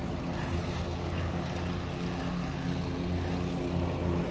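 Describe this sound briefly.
A steady engine drone.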